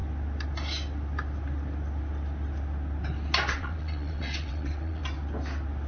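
Light clicks and clinks of tableware: a serving tray and small sauce bowls knocked as uttapam is torn and dipped by hand, with a sharper clatter about halfway through, over a steady low hum.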